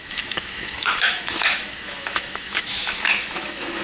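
Scattered small clicks and taps of a die-cast Matchbox toy pickup being handled and set down on a wooden tabletop, the sharpest click right at the start.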